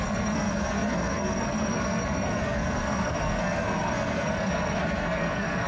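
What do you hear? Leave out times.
Jetfoil's gas turbine engines running, a steady rushing noise with a thin high whine, as the boat moves off from the pier.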